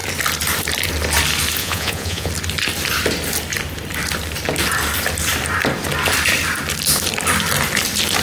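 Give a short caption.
Wet clear glue slime being worked by hand in a glass bowl: a steady run of irregular sticky squelches, clicks and small bubble pops as it is squeezed and stirred.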